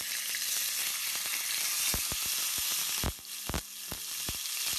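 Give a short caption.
Thin slices of beef steak sizzling in hot oil in a stainless steel frying pan.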